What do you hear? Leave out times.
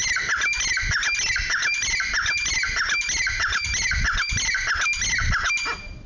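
Partridges calling.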